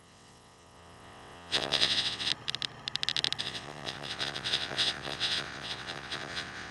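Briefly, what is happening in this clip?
Truck engine picked up by a camera mounted on its hood.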